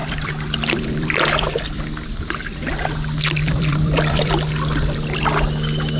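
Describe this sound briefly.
Water splashing and dripping from paddle strokes as a kayak moves along a slow river, with many small ticks and trickles.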